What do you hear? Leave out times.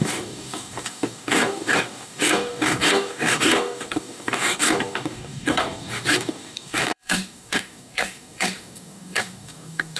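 Knife blade chopping and splitting bamboo.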